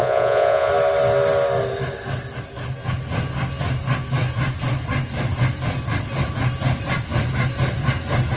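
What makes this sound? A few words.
steam locomotive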